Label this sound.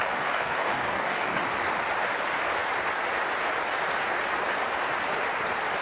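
applause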